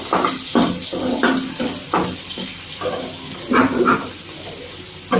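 Metal spatula stirring and scraping chopped tomatoes and onions frying in oil in a nonstick kadai, in repeated irregular strokes over a steady sizzle.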